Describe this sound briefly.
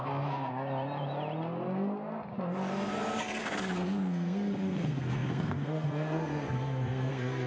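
Rally car engines revving hard, the note rising and dropping again and again through gear changes and throttle lifts.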